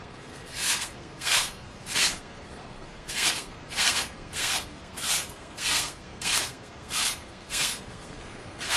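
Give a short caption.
Wave brush bristles stroking through short, shampoo-lathered hair.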